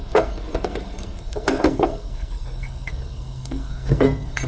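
Ratchet tie-down strap being released and pulled off a mower deck: a few sharp metallic clicks and clinks from the ratchet buckle, with small ticks between.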